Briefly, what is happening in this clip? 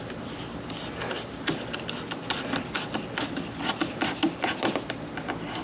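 Screwdriver tightening a hose clamp on a car's air intake hose: many short, irregular metal clicks and scrapes as the tool turns the clamp screw.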